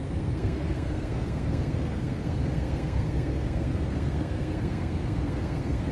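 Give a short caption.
Steady rushing noise of a flowing river, heaviest in the low end and even in level throughout.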